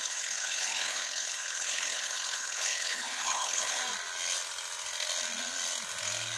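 Electric sheep-shearing clippers running steadily as they cut through a sheep's fleece, a continuous high buzzing chatter.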